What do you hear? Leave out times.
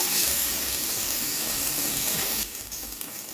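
Chopped onions sizzling in hot oil in a frying pan as they are stirred with a spatula and fried toward golden brown.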